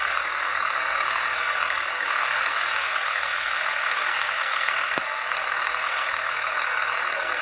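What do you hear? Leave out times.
Sound decoder of a Märklin H0 LINT 41 diesel railcar model playing a steady diesel idling sound through its small speaker.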